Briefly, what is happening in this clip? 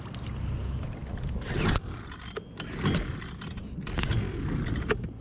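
Brand-new HangKai 3.6 hp two-stroke outboard running.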